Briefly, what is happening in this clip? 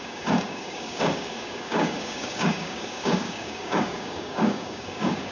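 BR Standard Class 5 steam locomotive 73082 Camelot working a train.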